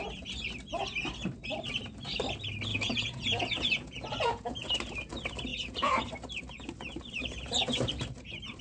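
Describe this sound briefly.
A flock of young chickens peeping non-stop in rapid, high cheeps.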